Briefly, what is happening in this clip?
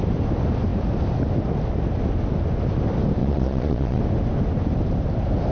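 Steady wind noise on the microphone over the low rumble of a car driving along the road.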